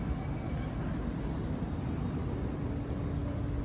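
Steady rumble and hum of a Kawasaki C751B MRT train standing at the platform with its doors open, a steady low hum joining about two and a half seconds in.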